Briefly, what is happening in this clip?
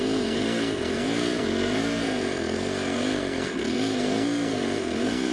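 2019 KTM 300 XC two-stroke single-cylinder dirt bike engine revving hard under load on a steep, loose hill climb, its revs rising and falling over and over as the throttle is worked and the loose ground gives way.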